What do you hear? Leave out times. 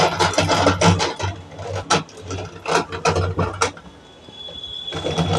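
Large plastic toy jeep pushed by hand across a cloth sheet.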